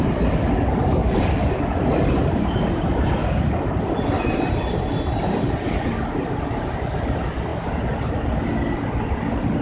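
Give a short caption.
New York City subway trains at an elevated terminal. An R46 train rolls past on the far track with a continuous rumble of wheels on rail and a clickety-clack over the rail joints.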